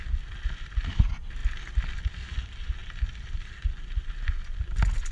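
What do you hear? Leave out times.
Rigid 1990 Peugeot Hurricane mountain bike ridden fast down a dirt trail: knobby Michelin Wild Gripper tyres rumbling and crunching over the dirt, wind buffeting the microphone, and sharp knocks and rattles from the unsuspended bike over bumps, several times.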